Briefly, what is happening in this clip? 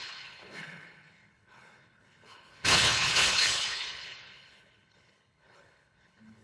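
Loaded barbell with bumper plates dropped onto the rubber-matted floor.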